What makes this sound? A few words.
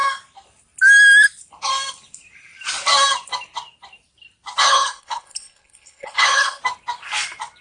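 animal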